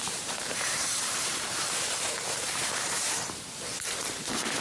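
Rustling handling noise of fur and fabric right against the microphone, with small scattered clicks and two sharp clicks near the end.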